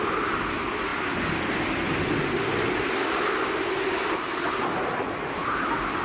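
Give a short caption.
Steady driving noise from inside a vehicle's cab on a rain-soaked highway: engine and tyre hiss on the wet road, with no distinct crash or impact.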